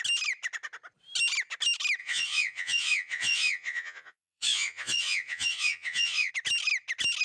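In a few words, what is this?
francolin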